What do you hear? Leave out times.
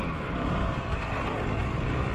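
Yamaha 250 dirt bike engine revving hard under race load, its pitch climbing repeatedly and dropping back at each shift or throttle-off.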